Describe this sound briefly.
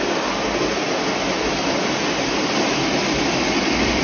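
OO gauge model train rolling along the layout track, a steady rumble of wheels on rail as a long rake of hopper wagons passes.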